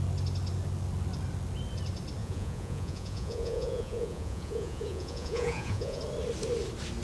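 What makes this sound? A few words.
birds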